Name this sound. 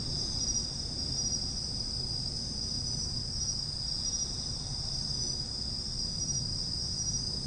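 cricket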